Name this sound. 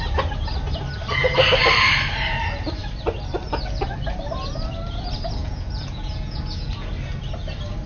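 junglefowl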